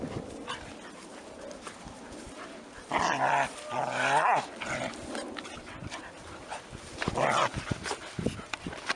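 Puppies play-fighting, giving short growls and barks in three outbursts: about three seconds in, again a second later with a loud yap that rises in pitch, and once more near the end.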